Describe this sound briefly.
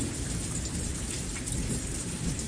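Steady heavy rain pattering down.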